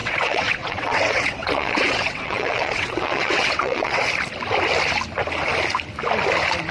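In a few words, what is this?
water sloshing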